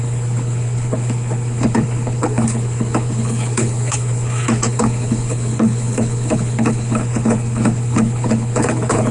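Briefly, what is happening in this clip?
Irregular small clicks and taps of a screwdriver and a plastic lamp holder as the lamp holder is fitted and screwed onto a junction box.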